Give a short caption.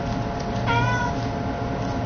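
Domestic cat giving three short, high-pitched meows, begging while its breakfast is being prepared.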